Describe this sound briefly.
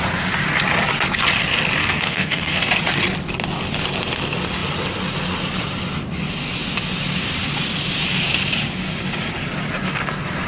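Hands rubbing and shuffling sheets of crinkled, textured art paper.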